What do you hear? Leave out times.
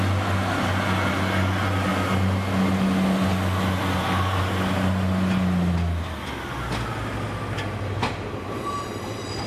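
Northern Class 144 Pacer diesel multiple unit pulling away: its underfloor diesel engine drones steadily and low.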